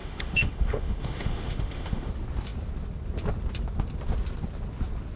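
Wind rumbling on the microphone, with scattered small clicks and knocks throughout.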